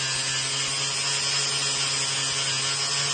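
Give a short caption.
Angle grinder running with an abrasive disc pressed against the steel head of a lump hammer, grinding off rust and pitting: a steady motor whine over a grinding hiss.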